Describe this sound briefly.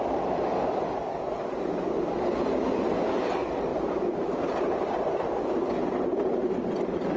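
Steady running noise of a passenger train's wheels on the rails, heard from the rear of the last car at speed.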